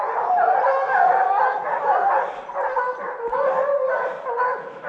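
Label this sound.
hound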